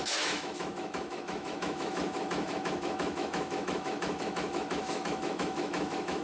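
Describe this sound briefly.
Computerized embroidery machine stitching a design, its needle beating in a fast, even rhythm.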